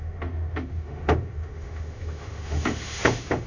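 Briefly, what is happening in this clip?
Mid Western traction lift car (2003) travelling down between floors: a steady low hum from the moving car, with scattered clicks.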